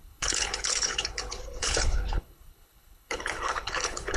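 Small hard tools and plastic parts clicking and rattling as they are rummaged through while searching for a plastic prying clip, in two bursts of rapid clicks with a short pause between them.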